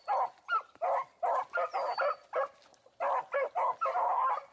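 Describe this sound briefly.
Hounds barking steadily on a rabbit's scent trail.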